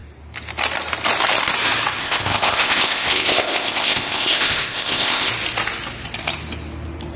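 Clear plastic bag crinkling and crackling as it is handled and opened around a pair of bike pedals, starting about half a second in and dying down near the end.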